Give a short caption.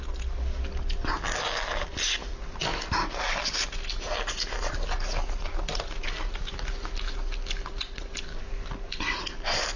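Close-miked eating of cooked crayfish: crunching and biting, with wet sucking and chewing as the meat is drawn from the shells.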